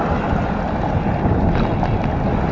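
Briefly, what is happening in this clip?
Wind buffeting the microphone of a camera on a moving bicycle.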